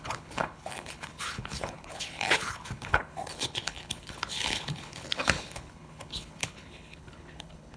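Pages of a hardcover comic book being turned and handled by hand: quiet paper rustles and flicks, several in a row, thinning out to almost nothing near the end.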